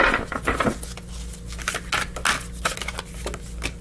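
A deck of oracle cards being shuffled by hand: irregular card clicks and rustles, the sharpest about a quarter-second in and again around two and a half seconds in.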